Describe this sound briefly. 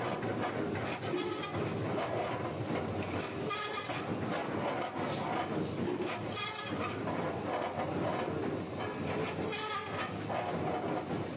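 Drill press cutting into a mild-steel truck rim plate.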